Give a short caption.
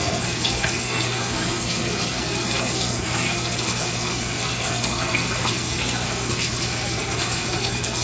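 Bathtub tap running in a steady, unbroken stream.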